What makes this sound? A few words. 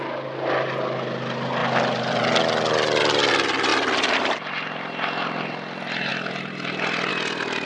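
propeller aircraft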